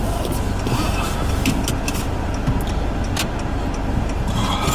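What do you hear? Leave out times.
Steady low rumble of a car on the move, heard from inside the cabin, with a few light clicks.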